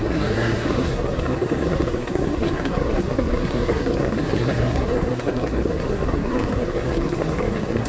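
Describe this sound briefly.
Pot of mushroom curry boiling steadily in a metal pot, an even bubbling hiss.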